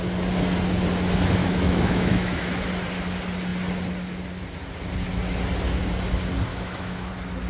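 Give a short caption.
Sea waves washing onto a pebble beach, with wind rumbling on the microphone.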